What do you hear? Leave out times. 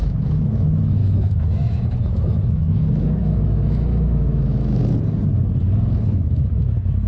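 Side-by-side UTV engine running under load over a rough dirt trail, with knocks from the ground.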